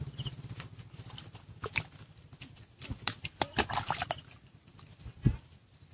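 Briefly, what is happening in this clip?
Hands squelching and slapping in wet mud and shallow water: scattered short wet smacks and splashes as the mud is dug and scooped.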